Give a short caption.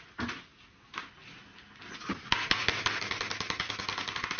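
A metal plate being bent and handled in a steel bench vise.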